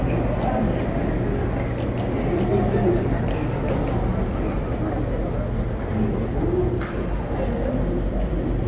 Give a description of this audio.
Place métropole, à la fin passage du petit train touristique, brouhaha de terrasse de bar, travaux.